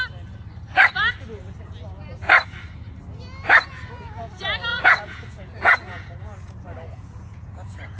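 A dog barking five times, single sharp barks about a second apart, with high whines between them.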